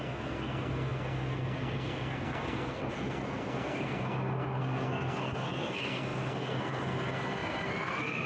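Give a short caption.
Delhi Metro train running, heard from inside the car.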